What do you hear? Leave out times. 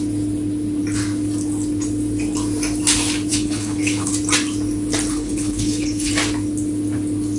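A person eating fried chicken and chips with a plastic fork: scattered soft wet clicks and smacks of chewing and fork taps, over a steady low electrical hum.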